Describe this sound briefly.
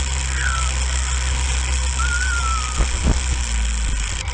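Go-kart engine running steadily as the kart drives over snow.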